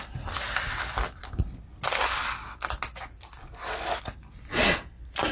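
Sealed cellophane trading-card packs crinkling as gloved hands handle and stack them, in several short bursts.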